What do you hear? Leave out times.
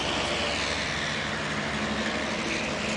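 Racing trucks' turbo-diesel engines running as the trucks roll slowly past one after another.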